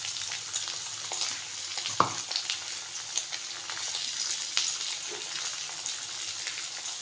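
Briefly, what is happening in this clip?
Cornflour-and-maida-coated chicken pieces deep-frying in hot oil in a kadhai: a steady sizzle full of fine crackles and pops, with a few sharper clicks now and then.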